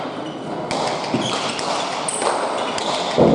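Pelota ball being struck and rebounding off the walls and floor of an indoor court during a rally: a series of sharp knocks, about one a second, echoing in the hall.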